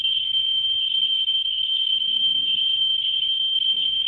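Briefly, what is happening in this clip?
Ludlum Model 3 survey meter's audio speaker, driven by its 44-9 pancake Geiger-Müller probe, giving a steady high-pitched buzz as the clicks run together. It is counting about 18,000 to 19,000 counts per minute from radioactive torbernite/kasolite uranium ore.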